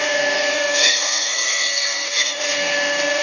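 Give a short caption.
Hitachi table saw running with a steady whine while its circular blade rips a wooden beam lengthwise.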